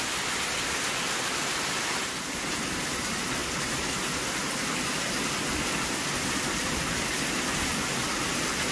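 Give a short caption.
Heavy rain falling steadily on a metal shed roof and on puddled ground: an even, unbroken rush.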